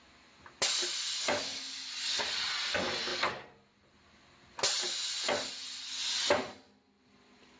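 Pneumatic cycle of a Northtech CFS-18R upcut saw: two sudden blasts of compressed-air hiss, each lasting two to three seconds, with knocks from the moving blade assembly inside each blast.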